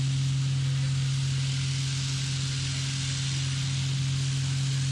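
Ultra-high-pressure water jet from a hull-stripping robot, hissing steadily over a constant low machine hum.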